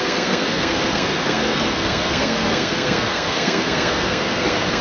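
Steady rushing of water, an even noise that does not let up.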